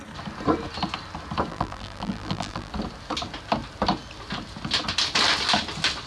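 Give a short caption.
Wooden paddle-pop stick stirring melted soy wax in a bowl.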